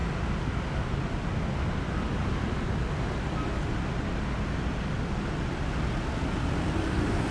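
Steady road traffic noise, with a car and a motorcycle passing close by, a little louder near the end.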